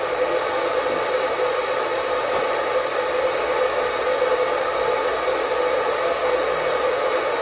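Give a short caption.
Single-sideband CB radio receiving on channel 38 (27.385 MHz) with nobody transmitting, putting out a steady hiss of band static.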